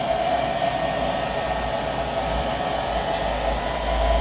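Handheld hair dryer blowing steadily to dry freshly applied black acrylic paint: an even rush of air with a steady mid-pitched motor whine.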